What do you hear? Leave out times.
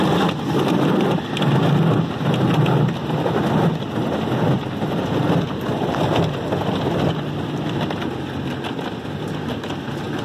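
Automatic car wash heard from inside the car's cabin: foam cloth brushes slap and scrub against the body and windows in loud, rhythmic surges.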